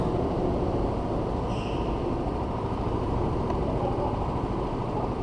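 Go-kart engines running steadily, a dense low drone at an even level.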